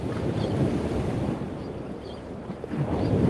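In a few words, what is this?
ocean waves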